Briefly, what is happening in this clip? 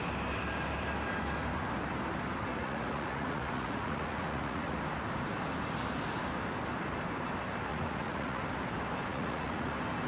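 Steady city traffic noise, an even hum with no distinct events.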